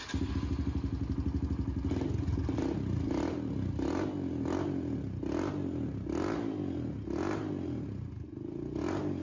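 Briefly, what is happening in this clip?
Kawasaki KLX140RF's single-cylinder four-stroke dirt-bike engine through a titanium exhaust.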